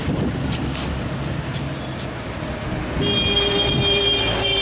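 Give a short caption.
Steady road traffic rumble from passing vehicles.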